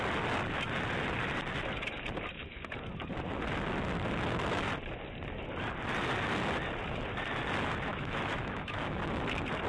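Downhill mountain bike clattering and rattling as it is ridden fast over a rough trail, a dense run of small knocks, with wind buffeting the helmet camera's microphone.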